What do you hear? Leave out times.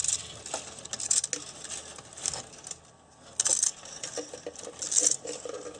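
Old copper field-coil wire being pulled and stripped by hand out of the steel shell of a Honda CB650 alternator rotor: irregular scratching and rustling with light metallic clinks.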